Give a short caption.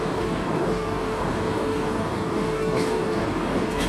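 Steady airliner cabin noise inside an Airbus A320-232 in flight, from its IAE V2500 engines and the airflow.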